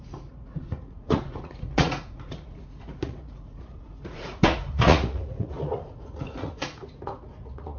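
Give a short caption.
Unboxing noise from an Upper Deck The Cup hockey card box: crinkling cellophane wrap, cardboard and a black metal tin being handled and opened. Irregular sharp clicks and knocks run through it, against a steady rustle.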